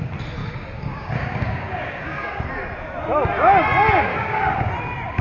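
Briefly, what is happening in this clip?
Basketball play on a hardwood gym floor: sneakers squeaking in short clusters as players run and cut, over a basketball being dribbled.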